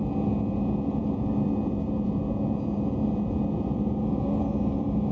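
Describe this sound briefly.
Airbus A320 cabin noise in flight, climbing after takeoff: the jet engines and rushing air make a steady drone, with a hum held at one low pitch throughout.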